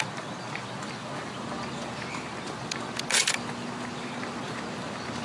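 DSLR shutter firing: a double click right at the start, then a quick burst of about four frames about three seconds in.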